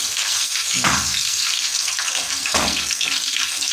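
Mustard seeds and small onions (shallots) frying in hot oil in a pan. There is a steady sizzle with fine crackling, and a few louder swells about a second in and again near three seconds.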